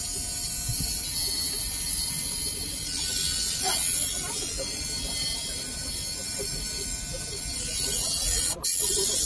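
Electric tattoo machine running steadily while shading a tattoo on skin. About eight and a half seconds in there is a split-second dropout, then a brief louder rush of noise.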